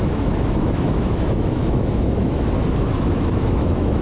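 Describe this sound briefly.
Steady wind rushing over the microphone on the outside of a moving MAN LE 280 B 4x4 truck. Underneath it are the low, steady hum of the truck's diesel engine and the rumble of its tyres on a gravel road.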